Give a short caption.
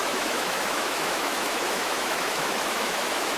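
Mountain stream rushing over boulders and small cascades.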